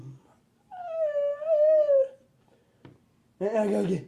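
A high, wavering vocal whine, drawn out for about a second and a half and dipping at its end. A short voice sound follows near the end.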